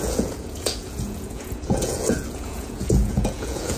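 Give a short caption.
Hands kneading raw chicken pieces in a wet jerk seasoning paste in a stainless steel bowl: moist squishing, with irregular small knocks of hand and chicken against the metal bowl.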